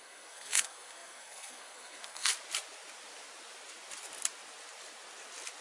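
Dry kindling sticks and bark strips being handled and laid into a stone fire ring: about six short, sharp cracks and clicks, the first, about a second in, the loudest, over a steady hiss.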